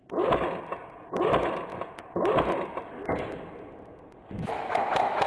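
Airsoft guns firing single shots about a second apart, each a sharp crack with a dull thump as BBs strike the steel wall panels. Near the end comes a quick run of three sharper hits.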